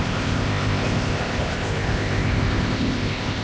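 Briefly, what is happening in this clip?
Airbus A330-900neo's jet engines at takeoff thrust during the takeoff roll.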